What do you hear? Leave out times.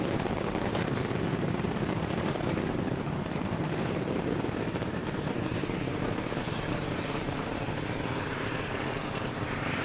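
Falcon 9 first stage's nine Merlin engines during ascent.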